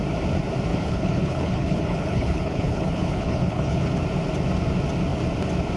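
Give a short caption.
Steady engine and road noise inside a moving car, its tyres running on a snow-covered road: an even, low rumble with no distinct events.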